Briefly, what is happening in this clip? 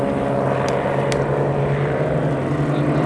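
Propeller aerobatic planes flying in formation: a steady piston-engine drone that grows louder as they come closer.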